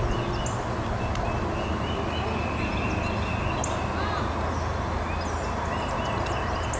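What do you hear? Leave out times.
Outdoor ambience of wild animal calls.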